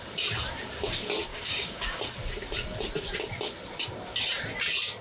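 Metal wok spatula scraping and clanking against a steel wok as eggs are stir-fried, in repeated strokes a few times a second over the sizzle of frying.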